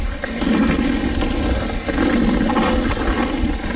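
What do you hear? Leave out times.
Mountain bike riding downhill on a dirt trail: wind rumbling on the camera microphone and knobby tyres rolling over dirt, swelling and easing with the bumps of the trail.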